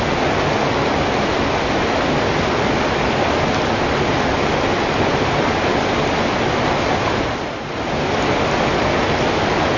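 Steady rain falling on a wet paved street, an even hiss with no single drops standing out. It dips briefly about seven and a half seconds in and then comes back.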